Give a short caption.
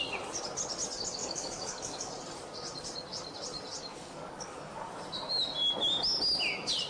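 Oriental magpie-robin (kacer) singing.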